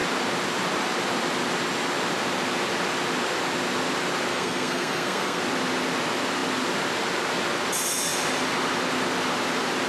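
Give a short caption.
Subway train standing at an underground platform: a steady hum and hiss from the stopped train's on-board equipment over the din of the station.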